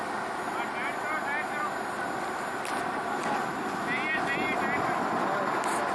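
Diesel engine of a large mobile crane running steadily during a heavy lift, with workers calling out in the distance and a couple of brief clicks.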